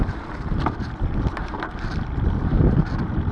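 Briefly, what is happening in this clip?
Mountain bike ridden along a dirt singletrack: tyres rolling over dirt and fallen leaves, with frequent knocks and rattles from the bike over bumps.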